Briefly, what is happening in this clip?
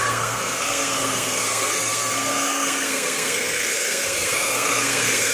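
Handheld electric belt sander running steadily as it sands a kamper-wood door panel, its motor whine wavering slightly in pitch as the strokes and pressure change.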